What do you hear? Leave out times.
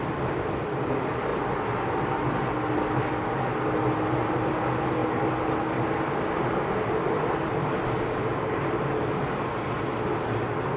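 Cabin running sound of an Odakyu 1000 series commuter train in a subway tunnel.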